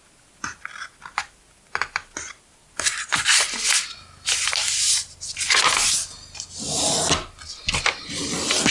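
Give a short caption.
A sheet of printer paper being folded in half on a cutting mat and pressed flat by hand: paper rustling and crinkling.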